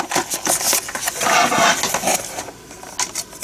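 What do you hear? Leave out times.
A toy blister pack being opened by hand: the cardboard backing card is peeled and torn away from the clear plastic blister. It makes a continuous run of crinkling, crackling and small cracks.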